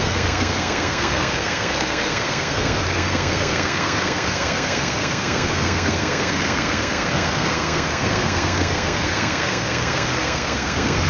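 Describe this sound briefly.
Fountain water splashing and falling in a steady, even rush.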